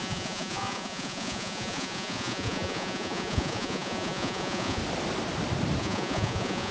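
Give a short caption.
Flash-flood water pouring over a cliff as a waterfall and rushing along a flooded wadi channel: a steady, loud rushing of water.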